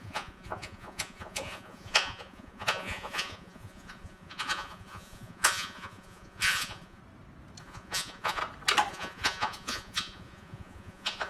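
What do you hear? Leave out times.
A wrench tightening the bolts that hold the electric motor to a boiler burner's housing: runs of quick metallic ratchet-like clicks with pauses between.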